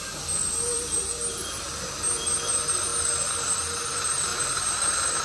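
Ultrasonic dental scaler working on the teeth: a high-pitched, wavering whine over a hiss of water spray, growing louder about half a second in.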